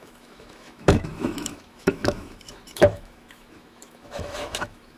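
Eating and tabletop handling noises close to the microphone: four sharp clicks and knocks spread over the first three seconds, then a short scraping rustle near the end.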